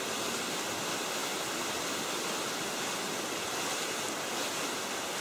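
Rain-swollen river in spate, brimming over its banks among trees: a steady rush of fast-flowing water. A brief loud pitched sound cuts in at the very end.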